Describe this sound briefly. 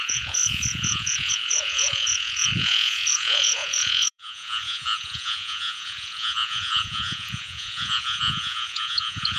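A dense night chorus of many frogs calling together.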